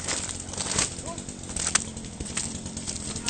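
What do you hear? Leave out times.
A chainsaw's two-stroke engine running steadily, with a couple of short shouts over it.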